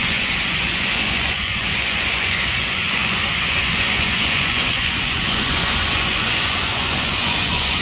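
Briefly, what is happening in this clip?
Steady, loud hiss of high-pressure blasting machines stripping rust and old coating from a ship's steel hull.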